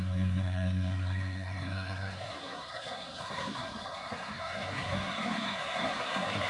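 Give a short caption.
Kubota rice combine harvester running under load while cutting and threshing, a steady engine-and-machinery drone with a strong deep hum.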